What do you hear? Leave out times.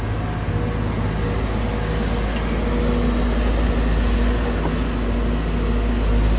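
Sumitomo SH210-6 hydraulic excavator's diesel engine running steadily under working load with a steady whine over it.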